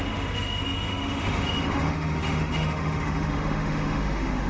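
Sonalika DI 740 tractor's three-cylinder diesel engine running as the tractor moves through soft, muddy ground, its note shifting about two seconds in. A thin high tone sounds over the first three seconds.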